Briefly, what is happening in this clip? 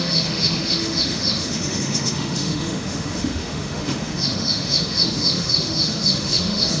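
A sunbird singing.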